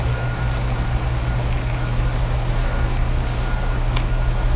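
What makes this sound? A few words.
hum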